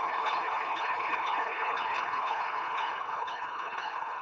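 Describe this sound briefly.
Model railroad diesel switcher running slowly.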